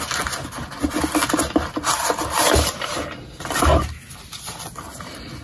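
Sheets of printed paper rustling as they are shuffled and handled, with two louder, sharp rustles about a second apart near the middle.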